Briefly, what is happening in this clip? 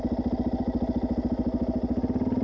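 Suzuki DR-Z400S single-cylinder four-stroke engine running while riding, its speed holding fairly steady with small rises and dips.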